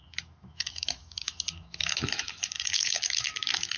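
Plastic wrapper of a 2022 Topps Heritage baseball card pack being handled and torn open: a few sharp crackles at first, then from about two seconds in, a dense run of crinkling and tearing as the top seam is ripped.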